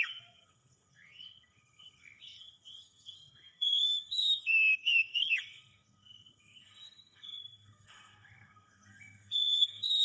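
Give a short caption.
Oriental magpie-robin (kacer) singing loud, clear whistled phrases, each a quick run of sharp notes, many slurring downward. There are about seven bursts with short pauses between, and softer notes in the gaps.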